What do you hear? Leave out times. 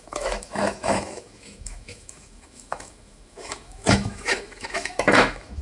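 A taped cardboard shipping box being torn open by hand.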